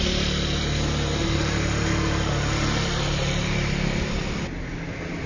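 A steady low mechanical hum over an even background hiss, like engine noise heard from a distance. It thins out about four and a half seconds in.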